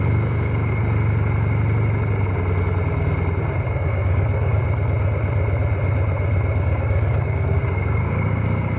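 Motorcycle engine running steadily as the bike cruises at low speed.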